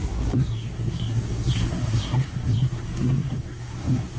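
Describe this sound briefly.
Steady low hum and rumble from a bass boat's bow-mounted electric trolling motor.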